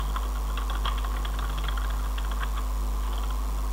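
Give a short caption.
Computer keyboard typing.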